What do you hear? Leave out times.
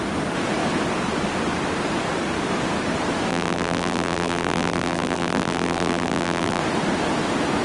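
Floodwater pouring over a river weir, a river in spate after heavy rain.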